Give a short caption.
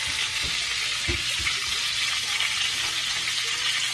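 Venison tenderloin wrapped in caul fat searing in a hot frying pan, the fat sizzling steadily. A few soft knocks sound over the sizzle.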